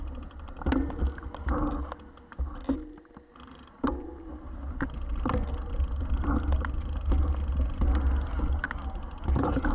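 Mountain bike rolling fast over a dirt forest trail, heard from a camera riding on the bike: a steady low rumble of wind and vibration, broken by sharp knocks and rattles as the bike jolts over bumps. The rumble drops away near the end.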